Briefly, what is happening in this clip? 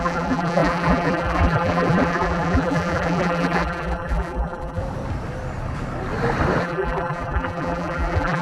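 Small waves breaking and washing up a sandy beach.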